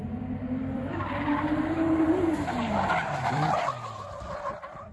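A car drifting past at high speed, its tyres screeching for about four seconds before the screech cuts off abruptly near the end. Under the screech the engine note climbs and then drops as the car goes by.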